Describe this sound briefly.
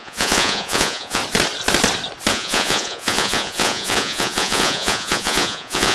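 Fireworks display.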